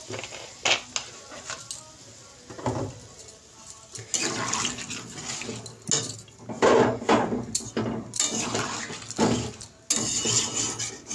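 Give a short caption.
Potato, pumpkin and chickpeas sizzling in a hot metal kadai while being stirred.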